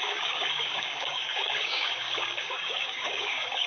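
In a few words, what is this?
water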